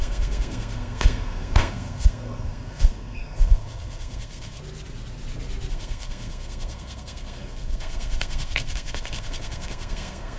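A few sharp cracks from a head-and-neck massage, the loudest about one and a half seconds in. Later come fingers rubbing briskly through hair against the scalp.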